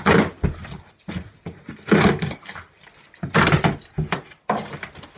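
Cardboard shipping boxes being shifted and handled: four separate bursts of scraping and rustling.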